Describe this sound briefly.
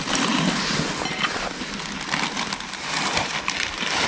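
A plastic bag crinkling and rustling as dehydrated soup mix is shaken out of it into a pot of hot water.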